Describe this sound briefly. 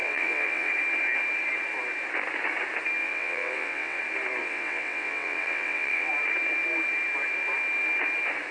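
Amateur HF transceiver receiving 40-metre lower-sideband voice through its speaker: hissy band noise with weak, hard-to-follow speech.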